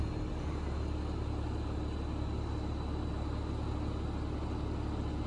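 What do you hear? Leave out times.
A truck engine runs steadily, driving the hydraulics of an HMF Z 1643 loading crane as its boom is worked by remote control.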